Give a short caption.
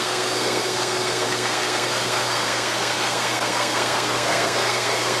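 High-velocity pet grooming dryer blowing a steady rush of air through its hose and nozzle into a wet dog's coat, with a faint steady whine under the air noise.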